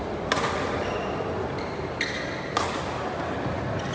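A badminton rally: sharp racket strikes on the shuttlecock about half a second in and near three seconds, with short, high shoe squeaks on the court floor, over the steady background noise of a large sports hall.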